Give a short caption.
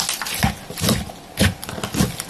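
Hands squishing, pressing and folding a mix of fluffy white slime and glossy orange slime.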